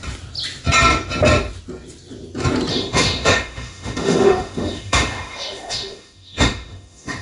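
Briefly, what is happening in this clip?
Concrete blocks knocking and scraping as they are set into a wall by hand. There are several sharp knocks.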